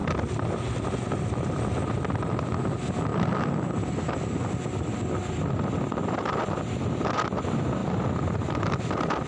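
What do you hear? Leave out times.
Strong wind buffeting the microphone over the steady drone of heavy machinery running.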